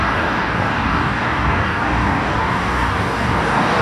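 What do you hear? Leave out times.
Road traffic noise.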